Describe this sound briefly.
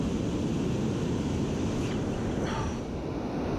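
Wind buffeting the microphone over breaking ocean surf, a loud, steady rushing noise.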